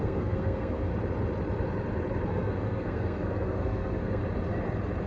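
Steady low hum of an idling vehicle engine, even throughout with no sudden sounds.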